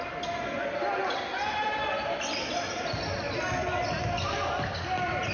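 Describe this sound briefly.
A basketball being dribbled on a hardwood gym floor during play, repeated thuds under a steady mix of players and spectators calling out and talking.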